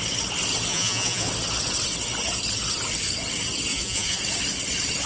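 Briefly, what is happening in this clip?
Calm sea water sloshing and trickling steadily around a person wading chest-deep.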